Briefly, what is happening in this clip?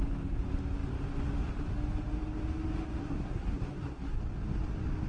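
Snowmobile engine running under way.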